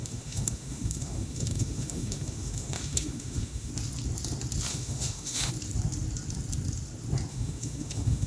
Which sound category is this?
Sound effects > Natural elements and explosions